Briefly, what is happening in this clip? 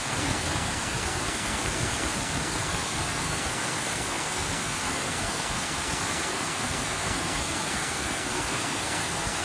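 Stream water rushing over rocks at a small waterfall, a loud, steady rush.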